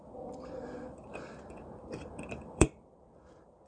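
Wire bail clamp of a glass swing-top jar snapping shut to seal the lid: one sharp click about three-quarters of the way in, after faint handling sounds.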